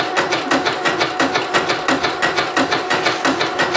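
Bernette Sew and Go 8 electric sewing machine stitching knit fabric on its lightning stitch, the needle going in a fast, even run of clicks.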